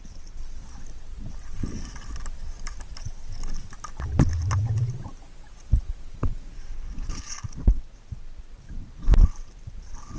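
Underwater handling noise from a camera in a waterproof housing: a low rumble with scattered sharp knocks and thumps, a few seconds apart, as the housing is moved and bumped. A faint hiss comes and goes on top.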